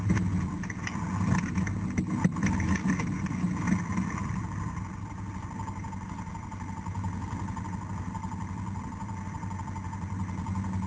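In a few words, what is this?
ATV engine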